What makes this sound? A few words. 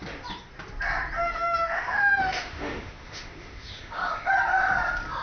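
rooster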